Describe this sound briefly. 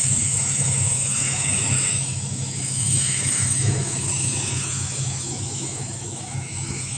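CO2 laser head cutting thin wood sheet: a high hiss of air blowing from the cutting nozzle that swells and fades as the head traces the pattern, over a low steady hum from the machine.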